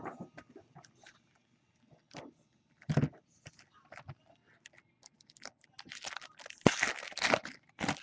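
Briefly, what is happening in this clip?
Cardboard card boxes and foil-wrapped trading card packs handled on a tabletop: scattered taps, knocks and rustles.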